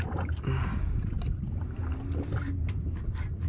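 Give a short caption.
Steady low rumble of wind and water around a small boat at sea, with scattered small clicks and knocks from handling a fish with a metal fish grip and knife, and a few brief hissing swells.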